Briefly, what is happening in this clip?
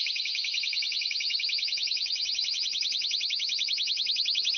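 Personal safety alarm sounding with its pin pulled, out in the open with no insulation around it: a very loud, shrill, rapidly pulsing high tone, measured at about 105 decibels.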